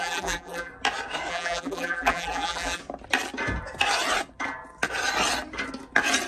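A spoon scraping diced carrots across a cutting board into a stainless steel stock pot: repeated rasping strokes, about one a second.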